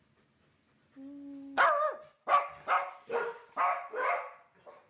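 A rough collie gives a short held whine, then barks about six times in quick succession: play barking.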